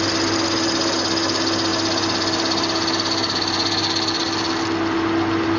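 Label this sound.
lathe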